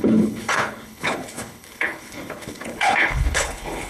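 Wooden 4x6 blocks being set down as cribbing, knocking against each other and the concrete floor: a string of sharp wooden knocks, with a short low rumble about three and a half seconds in.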